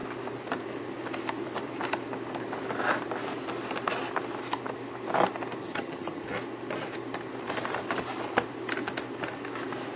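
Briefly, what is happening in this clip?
Clear plastic blister packs on cardboard action-figure backing cards crinkling and clicking as they are handled and turned over.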